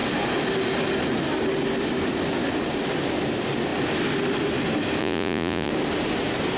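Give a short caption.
Passenger coaches rolling slowly past, their wheels clicking over the rail joints, with a diesel locomotive's engine running steadily under the train noise.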